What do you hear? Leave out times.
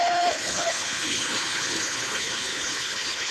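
Steam locomotive running slowly past, blowing its whistle.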